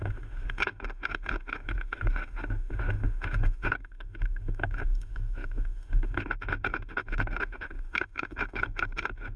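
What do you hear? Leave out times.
Home-made spinning GoPro rotor mount on a mountain bike riding a bumpy dirt track: a dense run of knocks and rattles from the bumps and the mount, over wind rush and a steady hum.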